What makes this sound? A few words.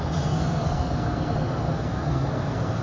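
truck engine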